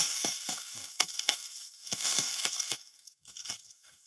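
Dry bamboo leaf litter and twigs crackling, crunching and snapping, with a quick run of sharp cracks several times a second.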